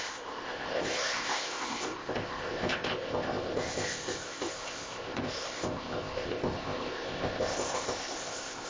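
Hissing that comes in spells of one to two seconds, five times over, over a steady low rumble.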